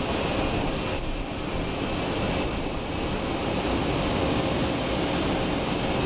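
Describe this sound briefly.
Steady whine and rumble of idling aircraft and ground machinery.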